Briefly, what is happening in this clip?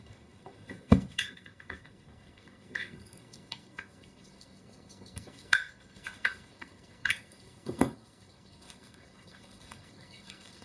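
Small screwdriver clicking and scraping against the metal case of an aircraft fuel quantity indicator as it is pried open: about a dozen irregular sharp clicks and knocks. The case is slightly bent in and hard to open.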